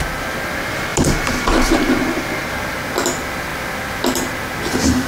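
A few separate computer keyboard keystrokes, about five sharp clicks spaced roughly a second apart, faint over quiet room tone; the loudest comes just over a second in.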